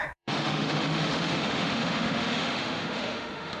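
Steady engine and traffic noise with a low hum from an old black-and-white film's soundtrack, as a car waits in traffic. It starts abruptly after a moment of silence just under half a second in, and a man begins speaking near the end.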